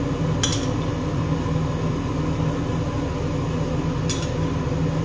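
Two short, sharp clinks of glass or dishware, one about half a second in and one near the end, over a steady low hum.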